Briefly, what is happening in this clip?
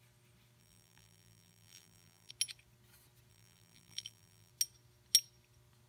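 Light metallic clicks and clinks as a thin steel spring washer and backing washer are handled and seated into a VANOS hub. There are a few scattered ticks.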